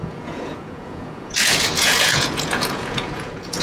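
Clear plastic bag crinkling as it is handled, starting about one and a half seconds in, dying down, then crinkling again near the end.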